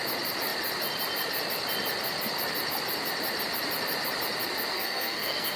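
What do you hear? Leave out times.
Steady insect chorus.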